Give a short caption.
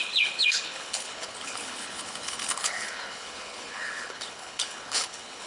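Knife blade scraping the large, tough scales off a whole sea bass.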